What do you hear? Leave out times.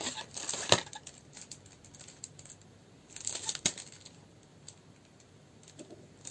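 Cardboard phone box and plastic packaging being handled: irregular rustling and light taps in several short bursts.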